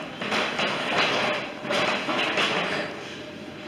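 Footsteps on a hard floor, about one every two-thirds of a second, easing off near the end.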